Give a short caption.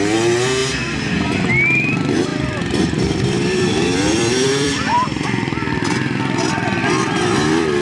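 Motorcycle engine revving up and down over and over as the bike is ridden around a course.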